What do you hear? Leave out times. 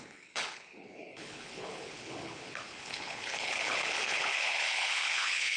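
Chopped tomatoes going into a frying pan of hot oil with fried garlic and onion.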